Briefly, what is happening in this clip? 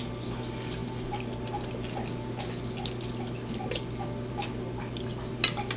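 Tableware sounds during a meal: scattered small clicks and clinks of plates and a drinking glass on a table over a steady low hum.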